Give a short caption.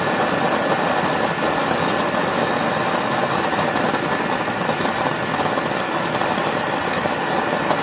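Steady rush of forced air from the blower feeding a used-oil stove burner, running without a break.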